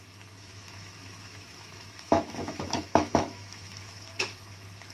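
Paneer cubes sizzling steadily in hot oil in a frying pan. A few scrapes and taps of a wooden spatula against the pan come a little after halfway, and one more tap follows about a second later.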